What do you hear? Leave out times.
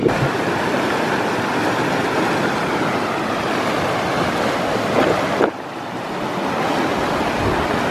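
Wind buffeting the microphone.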